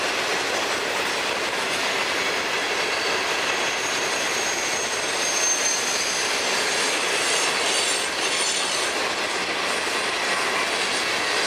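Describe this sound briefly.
Florida East Coast freight train's hopper and gondola cars rolling past: a steady rolling rattle of steel wheels on rail, with thin high wheel squeals coming and going.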